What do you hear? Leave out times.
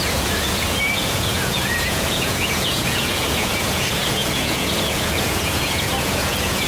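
Summer riverside ambience: small birds chirping and calling over and over, with a steady low hiss underneath.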